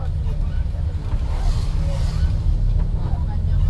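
Bus engine and road rumble heard from inside the cabin: a steady low drone on a wet road, with a brief rise of hiss about halfway through.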